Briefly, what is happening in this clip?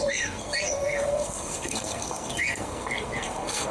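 Aviary birds giving short, scattered chirps, with a couple of brief sharp sounds in between.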